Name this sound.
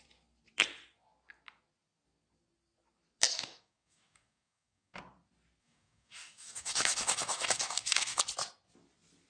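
hand massage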